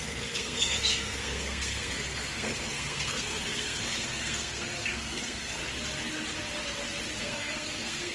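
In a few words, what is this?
bird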